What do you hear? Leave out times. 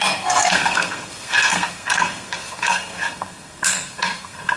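Light, irregular metallic clicks and taps from a steel C-clamp's threaded screw, its sliding T-handle and a bushing driver being turned and shifted while they press a swingarm bearing into its bore.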